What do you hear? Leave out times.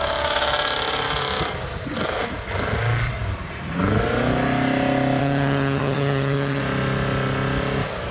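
Off-road 4x4 engine running at high revs under heavy load as it churns through deep snow.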